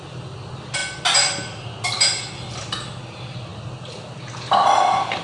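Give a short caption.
Stainless steel pot clinking several times over a steady low rumble from the gas burner and the steaming water.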